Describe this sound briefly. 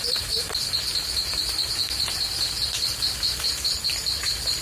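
Forest ambience: an insect trills steadily at a high pitch in rapid pulses.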